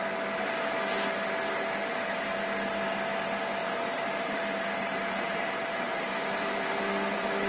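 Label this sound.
dust extractor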